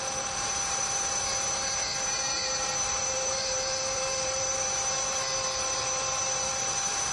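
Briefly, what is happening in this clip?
Dremel rotary tool in a drill-press stand milling slots in hard PVC sheet. It gives a steady high motor whine with the bit's cutting noise over it, wavering slightly in pitch now and then as it cuts.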